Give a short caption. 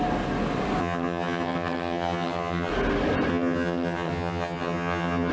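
Two coupled Trenitalia ATR 220 diesel multiple units passing over a level crossing at close range. The diesel engines run and the wheels clack over the rail joints and crossing, with a whine that comes and goes.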